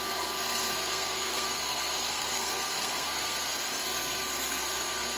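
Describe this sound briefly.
Electric miter saw running steadily at full speed, its blade lowered onto plywood to score cut marks.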